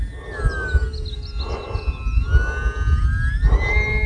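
Distant whine of a small RC plane's electric motor and propeller, sliding in pitch as the throttle changes: it dips about a second in, then climbs higher toward the end. Low rumbling wind noise on the microphone runs underneath.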